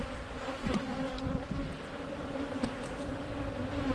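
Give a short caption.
Honeybees buzzing steadily around an opened hive while frames are worked.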